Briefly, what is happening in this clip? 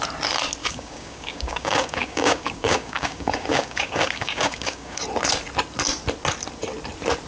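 A person eating curry rice, close-miked: chewing and mouth smacking made of many short, irregular clicks and crunchy bites.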